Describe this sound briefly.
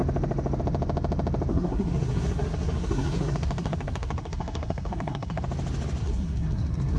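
Cabin noise of a Robinson R44 Raven II helicopter in flight.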